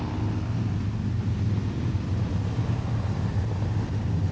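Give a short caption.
Several large cruiser and touring motorcycles riding past one after another through a hairpin, their engines making a loud, continuous rumble.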